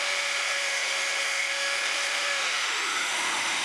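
Small handheld angle grinder running, grinding the heads off the rivets of a motorcycle chain's master link. About two and a half seconds in it is switched off, and its pitch falls steadily as the disc spins down.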